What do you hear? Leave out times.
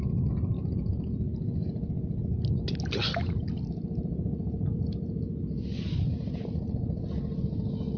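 A steady low rumble of wind on the microphone.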